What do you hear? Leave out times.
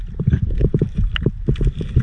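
Muffled underwater sound picked up through a diving camera.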